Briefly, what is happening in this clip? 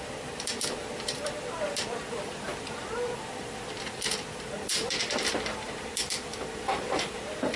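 Aquarium gravel and small pebbles clicking against each other as a hand pushes plant roots down into them: scattered, irregular clicks, a few at a time.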